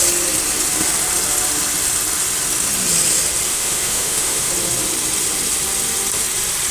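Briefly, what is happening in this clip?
A steady hiss of background noise, with faint voices in the background.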